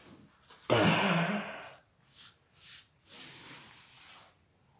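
A short voiced sigh about a second in, followed by faint rustling and sliding as stacks of trading cards are pushed across a cloth playmat.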